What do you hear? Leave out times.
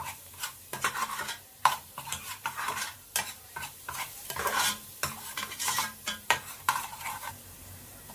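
A long-handled metal spoon stirring and scraping around an aluminium cooking pot, where ground spices and a bay leaf fry in oil and meat juices with a light sizzle.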